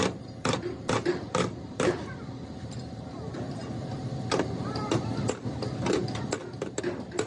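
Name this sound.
hammer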